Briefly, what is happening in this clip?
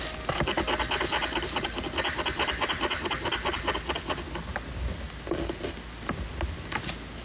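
Wooden stylus scratching the coating off a scratch-art board in a run of quick, short strokes.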